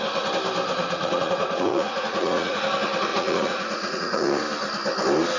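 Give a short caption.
Balkan 50 moped's small two-stroke single-cylinder engine running cold just after starting, revved up and down over and over on the throttle. It is a test run of the carburettor after its punctured float was repaired.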